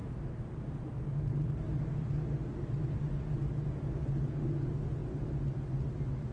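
Steady low rumble with a constant drone, unchanging throughout.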